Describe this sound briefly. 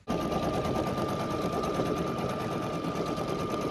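Brother Innov-is 880E embroidery machine stitching a design: a rapid, even needle chatter over a steady motor whine.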